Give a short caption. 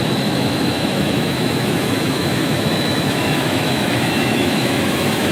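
PET monofilament extrusion line running under test: a steady machinery drone of motors and drives with a constant high whine.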